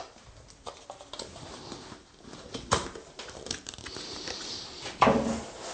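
Handling noises: rustling and small clicks as safety glasses and ear defenders are put on and a jigsaw is picked up and turned over, with a sharp knock a little before the end and a loud burst of rustling near the end. The jigsaw is not yet running.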